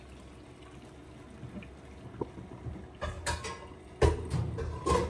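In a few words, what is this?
pouring water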